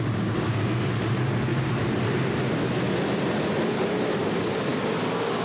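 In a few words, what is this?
race cars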